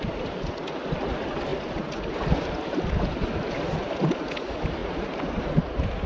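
Wind buffeting the microphone in irregular low gusts, with water lapping.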